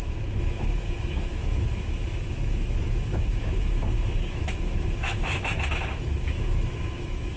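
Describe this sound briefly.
Passenger train running, heard from inside the carriage: a steady low rumble.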